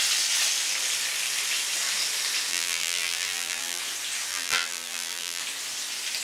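Batter-coated quail deep-frying in hot oil: a steady, loud sizzle, with a single sharp knock about two-thirds of the way through.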